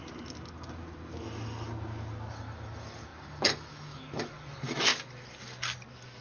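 Pliers and a handbrake cable's coiled spring clicking and scraping metal on metal as the spring is stretched: a handful of sharp clicks in the second half, the loudest about three and a half seconds in. A low steady hum runs underneath.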